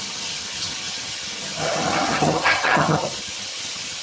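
A steady hiss from crêpe batter cooking on an electric crêpe maker, with a couple of knocks about three seconds in as the batter jug is set down on the table.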